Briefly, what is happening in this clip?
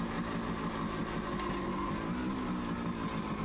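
Kawasaki B1's two-stroke single-cylinder engine running under way at a steady speed.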